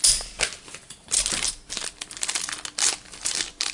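Small clear plastic bag of dice crinkling and rustling as it is handled. There is a sharp click about a quarter-second in.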